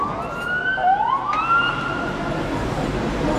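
A siren wailing over the hum of a town square: two rising wails, each climbing and then levelling off, the second starting about a second after the first.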